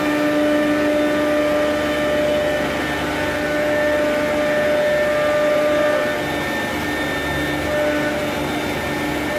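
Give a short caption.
A CNC router panel cutting centre running while cutting a composite panel on its vacuum table: a loud, steady machine noise with several high whining tones.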